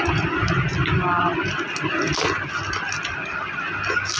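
Clear plastic shrink wrap on a smartwatch box being handled and peeled off: light crinkling with a few sharp crackles, the loudest about two and a half seconds in, and a short rustle near the end.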